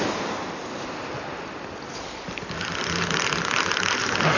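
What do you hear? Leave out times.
Waves washing onto a shingle beach and drawing back, swelling and fading in two long surges.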